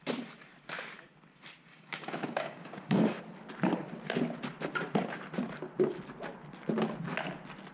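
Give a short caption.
Armoured sparring: weapons striking round shields, helmets and each other in irregular flurries of sharp knocks.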